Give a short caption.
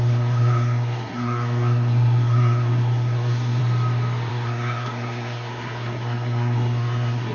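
Steady low machine hum that dips in level now and then.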